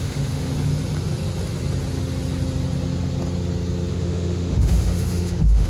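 Istobal in-bay automatic car wash running: a steady low hum with two heavy low thumps near the end.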